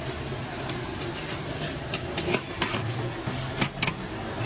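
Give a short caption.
Steady rushing of a gas wok burner under noodles simmering in broth.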